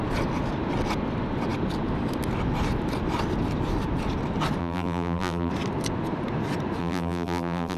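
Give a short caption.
Knife shaving thin curls off a wooden stick to make a feather stick: a run of short, sharp scraping clicks.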